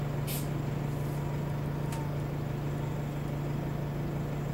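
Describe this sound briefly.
Alexander Dennis Enviro400 Hybrid double-decker bus heard from inside. The electric drive whine falls in pitch as the bus slows, with a steady low engine hum underneath.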